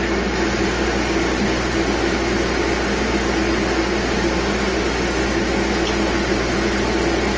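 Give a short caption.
Workshop dust collection system running, a steady rush of air with a constant hum, together with a band saw running as a board is ripped into strips.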